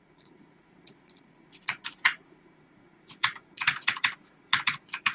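Computer keyboard keys clicking softly. A few scattered taps come first, then three quick runs of keystrokes from about one and a half seconds in.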